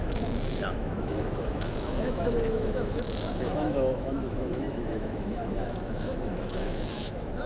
Magnet stone sellers. Piazza della Rotonda/Via del Seminario. Rom - Magnet stone sellers. Rom
Magnet stone sellers while they throw magnet stones in the air.
Rome, Italy, 6 May 2012